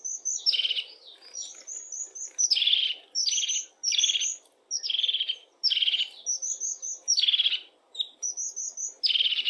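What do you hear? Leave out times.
Crested tit calling over and over.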